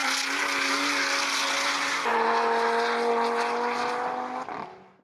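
A drift car's engine held at high revs with tyre squeal, then about two seconds in a cut to another car's engine running at a steady pitch on the track, fading out just before the end.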